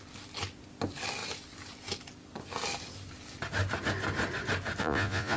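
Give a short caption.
Hands kneading mashed potato and potato starch into a dough in a ceramic bowl: soft squishing and rubbing with occasional sharp knocks.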